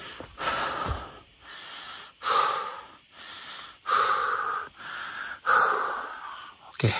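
A man breathing hard from the exertion of climbing a steep mountain trail: a series of heavy breaths in and out, about one a second.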